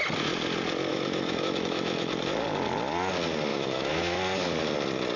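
The two-stroke engine of a Ryobi ES30 string trimmer starts suddenly and runs, its revs dipping and picking up again twice. It is running much better after the main fuel screw was richened half a turn, but it is still slow to accelerate, which the owner takes as a sign that the main mixture is still a little lean.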